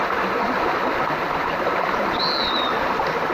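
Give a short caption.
Stream flowing steadily, an even rush of water.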